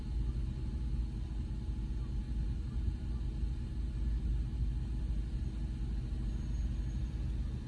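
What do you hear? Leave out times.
Car idling at a standstill, heard from inside the cabin as a steady low hum.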